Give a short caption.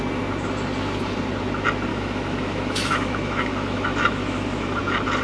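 AdBlue running from a pump nozzle into a Volvo truck's AdBlue tank over a steady low hum.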